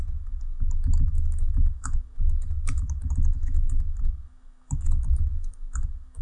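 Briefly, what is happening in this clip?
Typing on a computer keyboard in bursts of key clicks with dull thuds, entering text into a form.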